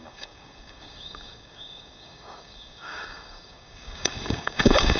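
Golf club striking a ball off the turf: a quiet swing, then one sharp, crisp impact near the end. Before it, two faint short bird chirps.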